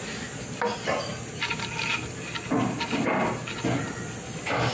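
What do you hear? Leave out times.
Irregular knocks and clatter of household objects being handled and set down, over a faint steady hiss.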